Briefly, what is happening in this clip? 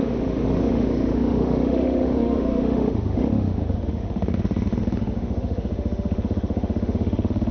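Dual-sport motorcycle engine running under a rider on a dirt trail.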